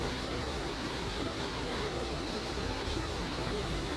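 Steady rush of a small waterfall pouring into a rocky creek pool, an even roar of falling water.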